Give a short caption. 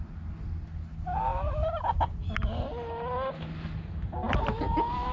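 Free-ranging hens clucking.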